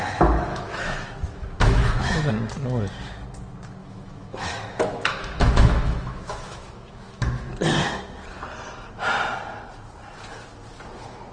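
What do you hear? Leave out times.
A few heavy thuds and bangs like doors slamming, about four over the stretch. Between them a voice makes sounds without clear words, one sliding in pitch.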